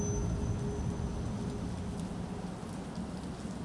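The band's final crash ringing out: a noisy wash of cymbals and amplifiers fading steadily, with a faint high ringing tone through the first half.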